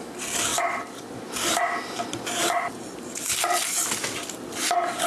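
Chef's knife cutting through fresh ginger and then an onion on an end-grain wooden cutting board: a short swish through the food and a sharp knock of the blade on the wood, about once a second, with a brief ring after each knock.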